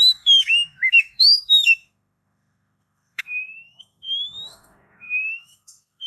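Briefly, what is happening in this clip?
Oriental magpie-robin singing: a run of short, clear whistled notes that each rise in pitch, repeated in phrases.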